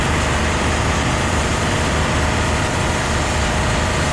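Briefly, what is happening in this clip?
Wood-Mizer band sawmill running steadily.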